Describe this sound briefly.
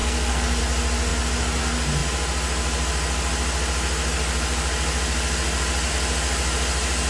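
Tormach PCNC 1100 CNC mill running.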